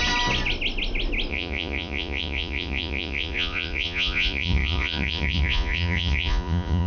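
A bird chirping in a long fast series of quick high chirps, about six a second, stopping shortly before the end, with a few lower calls partway through.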